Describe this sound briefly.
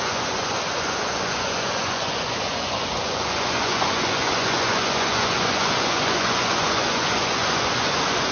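Creek water in heavy flow, pouring over a rock ledge in a small cascade.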